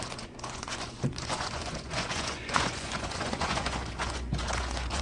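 Clear plastic zip-top bag crinkling and rustling irregularly as a whole fish is squeezed and turned inside it to coat it in cornmeal.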